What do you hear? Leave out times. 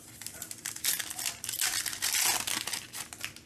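Foil trading-card pack wrappers being torn open and crinkled, in irregular rustling spells.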